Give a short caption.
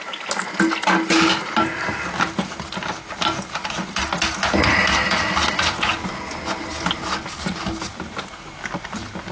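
Plastic toilet fill valve being handled and fitted at the cistern: irregular clicks, knocks and clatter of hard plastic parts, with a few louder knocks.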